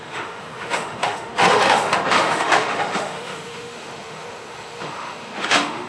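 Long-reach excavator running with a steady hum. About one and a half seconds in comes a burst of clattering and scraping, and a single sharp knock follows near the end.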